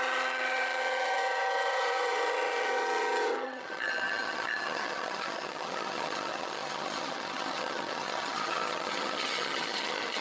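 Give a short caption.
Norfolk Southern diesel locomotive's multi-note air horn blowing three long blasts as the train approaches.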